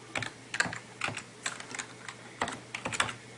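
Computer keyboard keys being pressed: irregular short runs of clicks, with a single sharper click near the end.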